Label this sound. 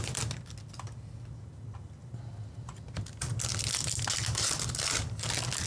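foil wrapper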